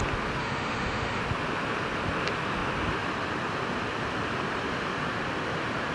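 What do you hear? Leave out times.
Mountain stream rushing over rocks, loud and steady.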